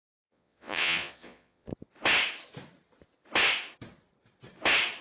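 Four sharp lashing strikes of a beating, evenly spaced a little over a second apart, each trailing off in a short hiss.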